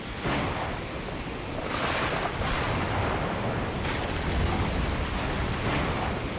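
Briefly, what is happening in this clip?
Thunderstorm: thunder cracks and rolls several times over a steady rushing noise, with deep rumbles swelling after the cracks.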